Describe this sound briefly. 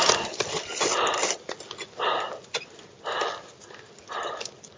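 A person breathing hard.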